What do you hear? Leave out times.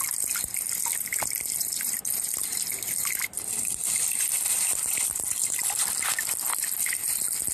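Common tree frog calling.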